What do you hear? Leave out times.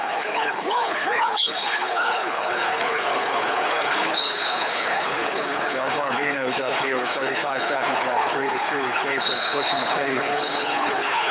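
Wrestling arena crowd, many voices shouting and calling out at once at a steady loud level.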